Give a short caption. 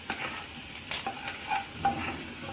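Thin strips of ginger, garlic and green chilli sizzling in hot oil and butter in a non-stick frying pan as they brown, while a spatula stirs them, scraping and tapping the pan in short irregular strokes.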